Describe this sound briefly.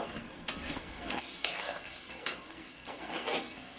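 Metal spoon stirring and scraping onion and ground-spice masala frying in an aluminium kadai, with a light sizzle underneath.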